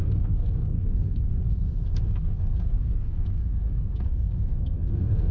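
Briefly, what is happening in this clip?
Car driving on a gravel road, heard from inside the cabin: a steady low rumble of tyres and engine, with scattered sharp ticks of loose gravel striking the underside.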